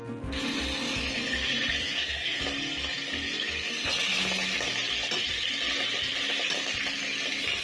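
Beef short ribs sizzling as they are laid into hot cooking oil in a heavy-bottomed pot to sear. The sizzle starts about half a second in and gets louder about three and a half seconds in as another rib goes in, with a few light clicks of the metal tongs.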